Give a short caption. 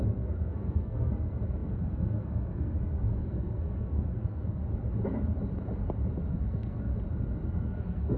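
JR West 321 series electric train running, heard from the driver's cab: a steady low rumble of wheels on rail, with scattered clicks and knocks.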